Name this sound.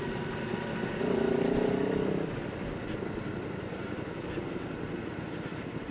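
motorcycle engine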